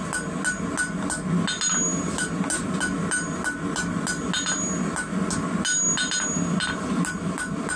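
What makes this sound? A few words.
hammer on anvil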